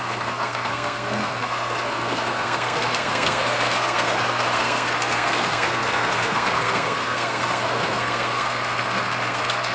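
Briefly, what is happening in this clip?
Two S-gauge model trains running on the track loop, a steady mechanical whirr of their small electric motors and wheels on the rails.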